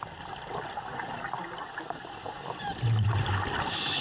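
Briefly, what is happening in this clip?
Underwater sound of a scuba diver: air bubbles from the regulator gurgling.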